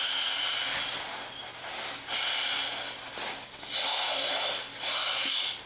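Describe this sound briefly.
Mouth-inflating a Klymit Pillow X through its valve.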